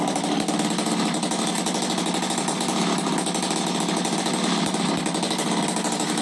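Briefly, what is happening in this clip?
Zenoah G38 single-cylinder two-stroke petrol engine on a radio-controlled model aeroplane, running steadily with its propeller turning.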